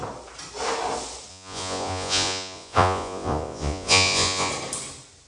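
A door being handled and shut, with a loud bang about two and a half seconds in and another knock a second later, amid clattering as a framed board is pulled out and carried.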